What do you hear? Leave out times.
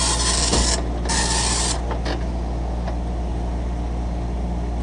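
Epson MX-80 III dot matrix printer running its self-test.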